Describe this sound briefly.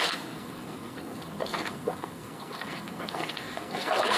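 A dog moving about in a shallow inflatable paddling pool: water splashing and sloshing in a few loud bursts.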